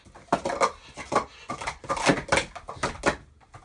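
Plastic sport-stacking cups clattering as they are quickly stacked up and taken down, a rapid run of light clacks from about half a second in until shortly before the end.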